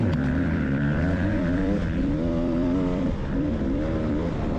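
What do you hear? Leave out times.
Off-road dirt bike engine ridden hard on a rough trail, its revs rising and falling over and over with the throttle.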